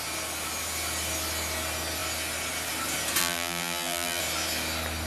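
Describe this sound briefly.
Wet spent hops, drained from a beer tank, pouring from a pump's outlet pipe and splattering onto the floor, over the steady hum of the electric pump.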